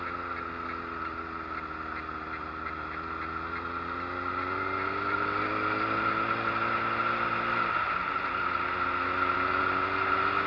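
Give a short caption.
Street motorcycle engine under way.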